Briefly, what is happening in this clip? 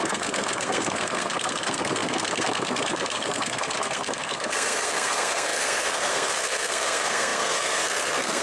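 Vintage tractor engines running during ploughing, heard in several abrupt cuts.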